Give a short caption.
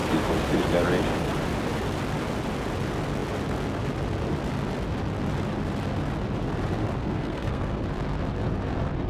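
Falcon 9's nine Merlin 1D first-stage engines running at full thrust through liftoff: a loud, steady noise that spans from the lowest to the highest pitches.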